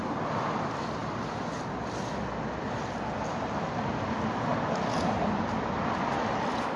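Steady low rumble of motor vehicles, with no distinct events standing out.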